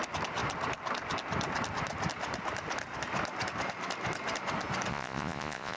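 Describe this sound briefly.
Hooves of a horse pulling a tanga cart clip-clopping rapidly and steadily on an asphalt road at racing speed.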